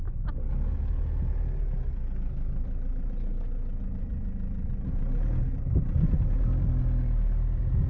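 Camper van's engine running as the van drives across wet, muddy ground, the engine getting louder about five and a half seconds in.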